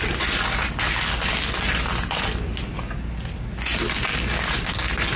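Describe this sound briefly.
Small plastic bags of diamond-painting rhinestone drills crinkling as they are picked up and moved around by hand, in irregular bursts with short quiet gaps.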